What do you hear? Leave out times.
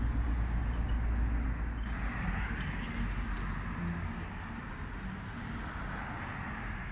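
Steady motor-vehicle road noise: a continuous deep rumble with a broad hiss of engine and tyre sound.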